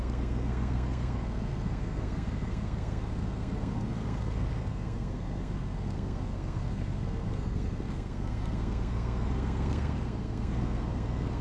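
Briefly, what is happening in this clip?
A four-wheel-drive vehicle's engine running as it drives through deep snow in 4x4, with the tires churning through the snow. The engine note shifts a few times.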